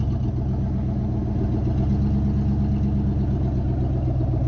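Ford F-150 pickup's engine running steadily as the truck drives, heard from inside the cab as a steady low drone.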